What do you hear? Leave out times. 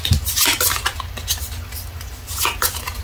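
Pokémon trading cards being handled and flipped through one by one: faint, scattered card slides and flicks at irregular intervals.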